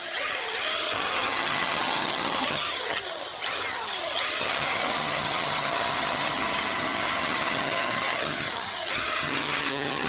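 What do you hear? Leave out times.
Milwaukee M18 Fuel 2727 16-inch cordless chainsaw cutting dead branches. The electric motor's whine sags in pitch as the chain bites into the wood and climbs back between cuts, with several brief let-offs of the trigger.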